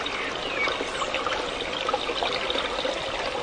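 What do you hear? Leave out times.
Steady sound of running, trickling water, like a small stream.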